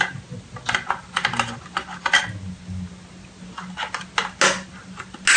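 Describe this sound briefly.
Small plastic clicks and rustles of SATA cable connectors being fiddled onto a 2.5-inch Samsung drive, scattered and irregular.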